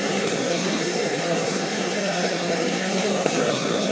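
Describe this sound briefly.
Kubota KX057-5 compact excavator's diesel engine running steadily.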